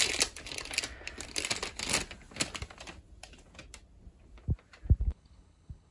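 Crinkling, rustling handling noise for about three and a half seconds, then a few scattered light clicks and soft thumps.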